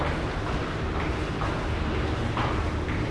sound of the bridge on the +15 walkway Calgary
Alberta, Canada